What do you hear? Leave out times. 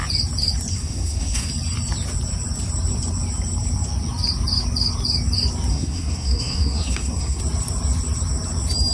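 Insects chirping in a continuous high, fast trill.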